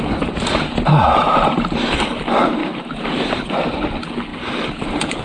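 Norco Range A1 mountain bike ridden along a dirt forest singletrack: tyres on dirt and the bike rattling and clattering in uneven pulses. A short falling groan-like sound about a second in is the loudest moment, and a couple of sharp clicks come near the end.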